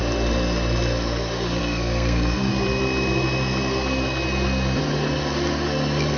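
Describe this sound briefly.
Electric mixer running steadily, its twin beaters creaming butter and sugar.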